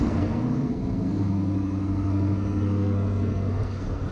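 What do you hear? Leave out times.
Supercharged 6.2-litre HEMI V8 of a Dodge SRT Hellcat.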